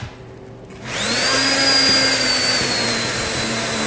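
Immersion blender switched on about a second in and running steadily as it purees a pot of thick soup, its high motor whine dipping slightly after it starts.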